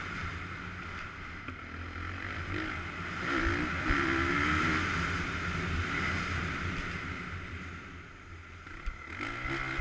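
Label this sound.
dirt bike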